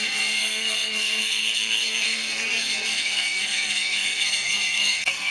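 Electric angle grinder with an abrasive disc grinding a steel knife blade: a steady hissing grind over the motor's hum, with a short break near the end.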